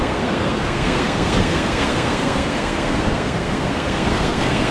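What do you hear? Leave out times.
Whitewater rapids rushing loudly and steadily around a kayak running through them, heard close to the water.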